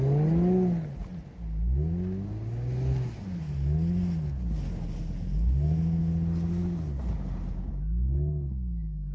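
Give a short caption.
Infiniti FX35's 3.5-litre V6 engine revving up and falling back again and again, under load as the car ploughs through deep snow.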